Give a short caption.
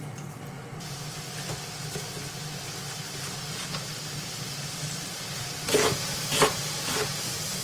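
Chopsticks and utensils clicking and clinking against a stainless steel bowl and a glass container.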